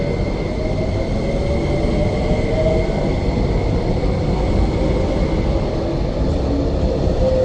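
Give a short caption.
MTR East Rail Line SP1900 (IKK-train) electric train pulling out of the station, its traction motors whining upward in pitch as it picks up speed.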